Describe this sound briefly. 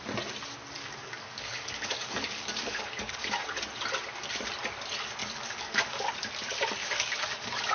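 Tap water running into a metal pressure cooker pot in a sink, splashing onto chunks of raw beef. The stream is steady and grows a little louder over the stretch.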